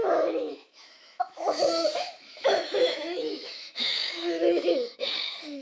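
Laughter in repeated short bursts, with breathy outbursts between them.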